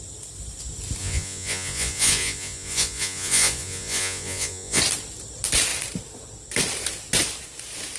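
Sharp, irregular clicks and rustles of fishing tackle being handled close by while a second rod is rigged, loudest about four and a half and six and a half seconds in. A faint, steady, high-pitched insect whine runs underneath.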